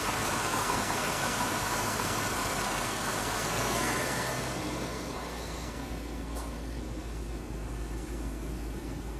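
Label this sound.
car engine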